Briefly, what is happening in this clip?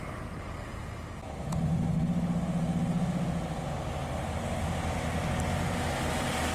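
Modern Mini hatchbacks driving slowly past one after another.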